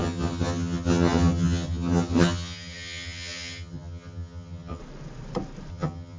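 Scraping and clattering handling of metal engine parts, then a few separate light metallic clicks as the bare connecting rod of a Dnepr MT-11 boxer engine is rocked by hand to check its slight side-to-side play.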